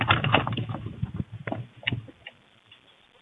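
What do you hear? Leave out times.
A small rodent scrabbling and rustling right beside the microphone: quick runs of scratchy clicks with soft low bumps. They come in two spells.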